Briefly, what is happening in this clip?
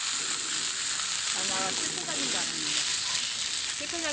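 Slices of pork and onions sizzling steadily on a hot flat griddle. A cleaver and tongs scrape and click against the plate as the meat is cut and turned.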